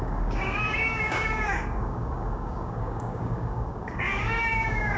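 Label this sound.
cat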